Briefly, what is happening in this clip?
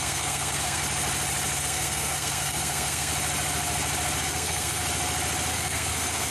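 Sawmill band saw running steadily, its blade cutting lengthwise through a mahogany log under a continuous machine drone.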